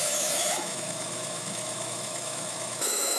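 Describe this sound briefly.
A few short sharp knocks and rustles.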